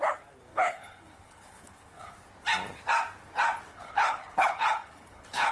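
Small pinscher dogs yapping with sharp, high barks: three quick ones at the start, then after a short pause a run of about seven barks, roughly two a second. The dogs are excited while waiting to be fed pieces of chicken nugget.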